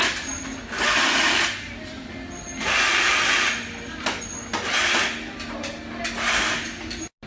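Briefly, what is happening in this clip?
Factory workshop noise.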